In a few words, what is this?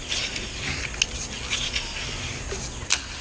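fishing reel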